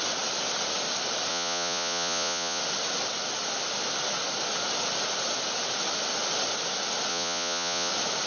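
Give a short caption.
Mountain stream rushing over rocks.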